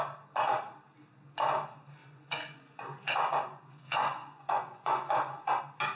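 Metal utensils clinking against a glass mixing bowl while tossing fettuccine with butter: a dozen or so sharp, irregular clinks, each ringing briefly.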